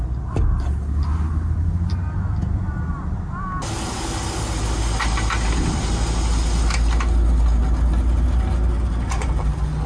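A vehicle engine running with a steady low rumble, with a few sharp clicks and knocks on top. The background changes abruptly about four seconds in.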